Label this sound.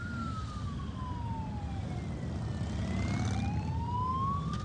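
motorcycle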